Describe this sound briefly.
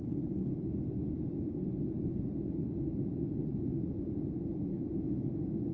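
Airliner cabin noise during the climb after takeoff: the steady, deep rumble of the engines and airflow heard inside the passenger cabin.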